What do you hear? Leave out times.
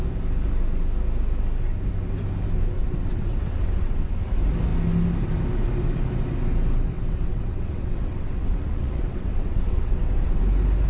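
Semi truck's diesel engine running at low revs as the truck rolls slowly: a steady low drone.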